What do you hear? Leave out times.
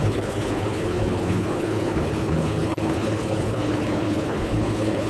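Mercury outboard motor running steadily at cruising speed, pushing an aluminum fishing boat, with water rushing past the hull. It holds one steady pitch throughout.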